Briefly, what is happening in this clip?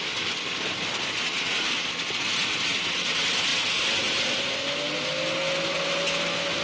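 Engine of a Challenger light-sport aircraft running steadily on the ground.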